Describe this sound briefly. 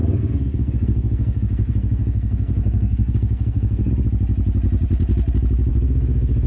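Kawasaki Ninja 400 parallel-twin engine running through an Akrapovic full-system exhaust while riding.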